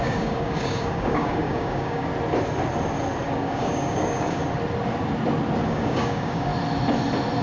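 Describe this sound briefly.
Railway carriage running on its track, heard from inside: a steady rumble of wheels on rail.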